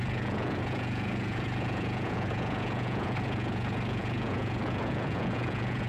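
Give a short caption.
Small fibreglass boat's outboard motor running steadily at cruising speed, with the rush of water past the hull.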